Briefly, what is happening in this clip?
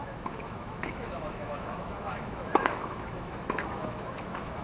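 Indistinct voices of people talking at a distance, with a few sharp knocks.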